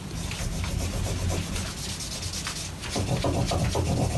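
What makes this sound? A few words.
highlighter pen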